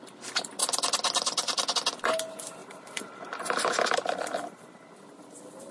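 Braided hair being handled and wound on flexi rods: a stretch of fast, even rustling clicks, one sharp click about two seconds in, then another brief burst of rustling.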